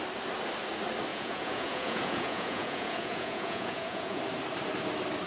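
Keihan 7200-series electric commuter train passing close by, wheels clattering over the rails with a steady rumble. A faint whine falls slowly in pitch.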